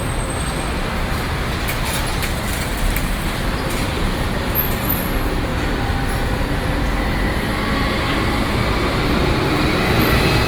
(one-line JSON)
{"title": "Lane, Sec., Heping E. Rd. - Walking in a alley", "date": "2015-06-28 18:08:00", "description": "Walking in a small alley, Traffic Sound, Hot weather, Air conditioning, sound", "latitude": "25.02", "longitude": "121.54", "altitude": "23", "timezone": "Asia/Taipei"}